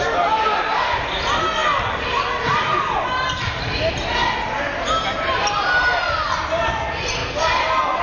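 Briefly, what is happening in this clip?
A basketball being dribbled and bouncing on a hardwood gym floor, with players' sneakers squeaking, echoing in a large gymnasium.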